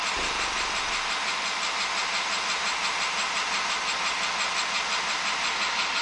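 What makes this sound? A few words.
metal lathe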